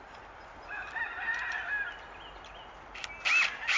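A rooster crows faintly about a second in. Near the end a cordless drill starts driving a screw in short, loud bursts of its motor.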